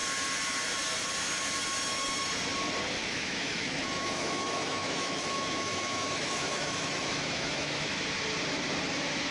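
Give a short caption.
StrojCAD D9 double-bladed circular sawmill running, with a steady whine from the saw head and dust extraction under loud hissing machine noise.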